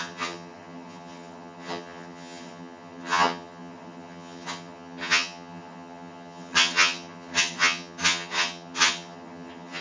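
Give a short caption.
Sharp mechanical clicks and snaps from a canvas-stretching machine being worked. Scattered clicks come first.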